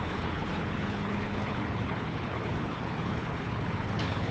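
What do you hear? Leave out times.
Steady low rumble and hiss of outdoor background noise, with faint voices now and then.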